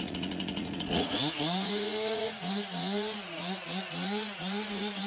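STIHL MS 261 C-M chainsaw's two-stroke engine running just after a cold start: a rapid, even stutter for about a second, then a smoother, higher engine note that wavers up and down, dipping briefly near the end.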